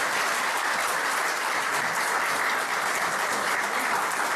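Audience applauding in a hall: many people clapping steadily after a speech.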